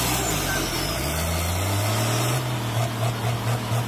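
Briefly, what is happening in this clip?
Super Sport class pulling tractor's diesel engine running at steady high revs under load.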